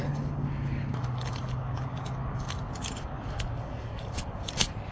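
Scattered sharp clicks and scrapes, fitting metal trad-climbing gear clinking and a climber's hands and shoes scraping on granite, over a steady low hum. The loudest click comes near the end.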